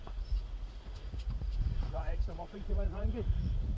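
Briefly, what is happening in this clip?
Wind buffeting the microphone with a steady low rumble, over the crunch and thud of boots plunging through deep snow on a steep climb.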